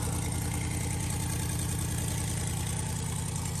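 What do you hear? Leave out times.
Turbocharged Chevrolet Silverado V8 firing up and idling.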